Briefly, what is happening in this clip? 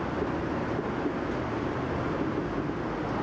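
Steady classroom room noise, a loud even hiss, with faint indistinct voices under it.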